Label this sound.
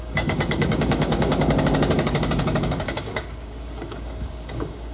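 hydraulic hammer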